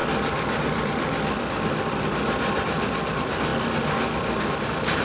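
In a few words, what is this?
drawing on paper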